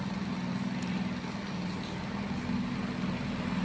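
A steady low background hum with faint hiss, unchanging throughout.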